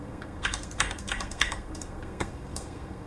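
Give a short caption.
Computer keyboard typing: scattered faint keystrokes.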